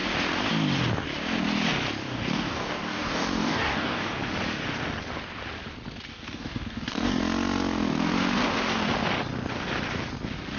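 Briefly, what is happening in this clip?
Yamaha YZ450F dirt bike's single-cylinder four-stroke engine being ridden hard. Its note climbs under throttle and drops off several times as the rider backs off for turns, with wind rushing over the microphone.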